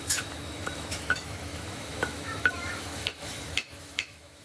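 Hammer knocking hardened sand mould off a freshly cast iron brake drum: the shakeout of the casting. About ten sharp, uneven metallic knocks, some ringing briefly.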